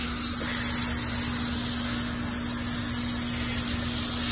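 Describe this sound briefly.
Garden hose spray nozzle spraying water onto a horse and the wet floor: a steady hiss.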